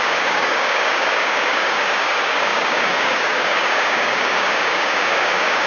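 Red River floodwater pouring through the wide-open gates of a dam and churning below it: a steady rushing of white water with no breaks.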